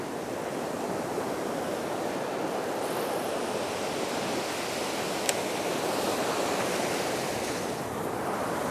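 Steady wash of ocean surf breaking on a sandy beach, with a single short, sharp click a little past halfway.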